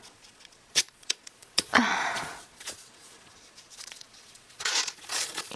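Plastic shrink-wrap on an album box being poked with a pen and picked at: a few sharp clicks in the first two seconds, then crinkling and tearing of the plastic about five seconds in. A short breath comes about two seconds in.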